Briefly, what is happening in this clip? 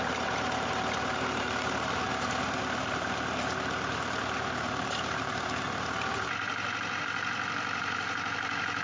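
McCormick-Deering WD-6 tractor's four-cylinder diesel engine running steadily under load while pulling a two-furrow plough through turf. The engine's tone shifts abruptly a few times.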